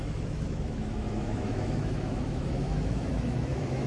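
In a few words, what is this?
traffic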